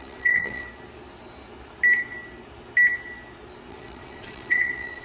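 Microwave oven keypad beeping as its buttons are pressed to set the clock: five short, high-pitched beeps at uneven intervals.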